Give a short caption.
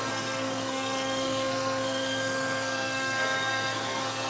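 Circular saw blade of an automated timber-cutting machine running and sawing through a timber beam: a steady machine hum and whine under continuous sawing noise.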